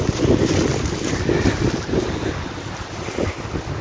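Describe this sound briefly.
Wind buffeting the phone's microphone.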